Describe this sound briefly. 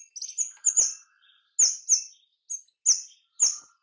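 Caged kemade bird calling in a rapid 'nembak' run.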